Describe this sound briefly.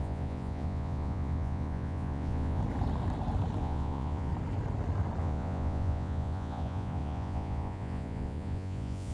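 Steady low rumble of a moving vehicle.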